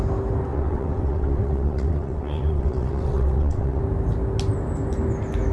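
A steady low outdoor rumble with a constant hum, and a few faint clicks as hands strain at a stuck lid on a glass jar that won't twist open.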